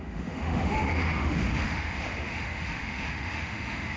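TGV Duplex double-deck high-speed train passing through the station at speed without stopping. Its rushing noise builds over about the first second, then holds steady with a deep rumble underneath.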